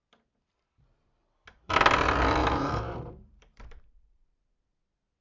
Sound effects > Objects / House appliances
Subject : An old barn door with big metal hinges and old wood. Closing. Date YMD : 2025 04 Location : Gergueil France Hardware : Tascam FR-AV2 and a Rode NT5 microphone in a XY setup. Weather : Processing : Trimmed and Normalized in Audacity. Maybe with a fade in and out? Should be in the metadata if there is.